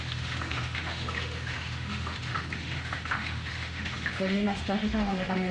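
Breaded chicken pieces deep-frying in hot oil in a pan, a steady sizzling crackle, while cooked pieces are lifted out with a metal slotted spatula.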